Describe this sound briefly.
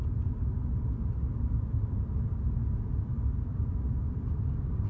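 Steady low road and engine rumble of a moving car, heard from inside its cabin.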